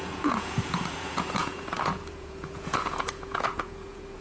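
Small objects being handled: a string of irregular clicks and taps, about a dozen, over a faint steady hum.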